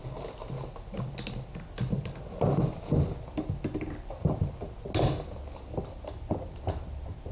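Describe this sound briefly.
Irregular knocks, taps and scrapes of wooden boards being handled and positioned on a workbench.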